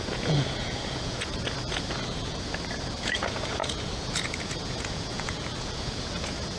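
Dry sticks and twigs clicking and knocking against each other, with small snaps, as kindling is handled and laid on a fire pit. The clicks are scattered, with the loudest cluster about halfway through.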